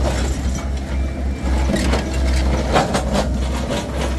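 Heavy truck engine running with a steady low rumble, with irregular knocks and clatter over it.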